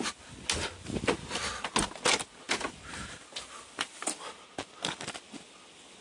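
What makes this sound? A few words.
door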